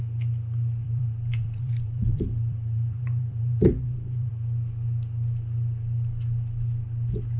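Occasional light knocks and clicks of small spinning-reel parts being handled and fitted as the reel's gearbox and side cover go back together, the loudest about three and a half seconds in. A steady low hum lies under it all.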